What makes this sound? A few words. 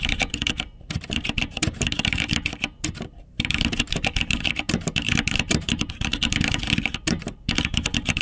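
clicking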